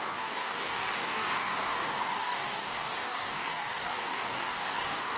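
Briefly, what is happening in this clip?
Electric cold fogger's blower motor running steadily, hissing out a fine spray mist, with a faint steady hum under the rushing air.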